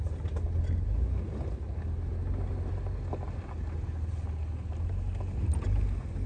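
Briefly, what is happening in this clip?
Stock Jeep Wrangler TJ crawling over a rough dirt trail, heard from inside the cab: a steady low engine drone, with a few light rattles from plastic sunglasses hanging on a metal ring on the header.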